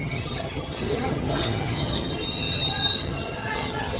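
Passenger train's steel wheels squealing against the rails in several steady high-pitched tones over a continuous low rumble, as the train slows alongside the platform on arrival.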